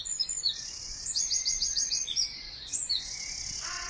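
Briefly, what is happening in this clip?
Birdsong ambience: several small birds chirping and singing rapid, high trills.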